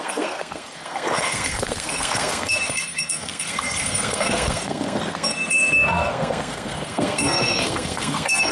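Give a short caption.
A person struggling up a steep riverbank through brush, breathing hard and grunting amid irregular rustling and brushing of vegetation and clothing.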